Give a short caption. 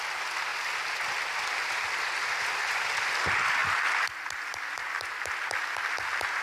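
Congregation applauding.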